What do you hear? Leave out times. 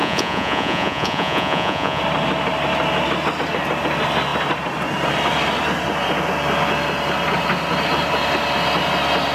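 Engine of a tracked, remote-controlled forestry winch running steadily, its pitch wavering a little.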